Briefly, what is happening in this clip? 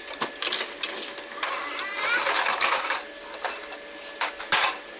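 Hard plastic wheels of a child's Massey Ferguson pedal tractor and its trailer rattling and clattering over tarmac, with scattered sharp knocks.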